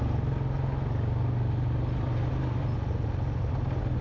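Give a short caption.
2001 Honda Recon 250 ATV's single-cylinder four-stroke engine running steadily while riding a rough, rocky dirt trail.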